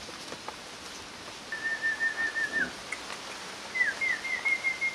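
A person whistling: a long high held note with a slight waver that drops off at its end, then a few quick falling chirps leading into a second long held note near the end.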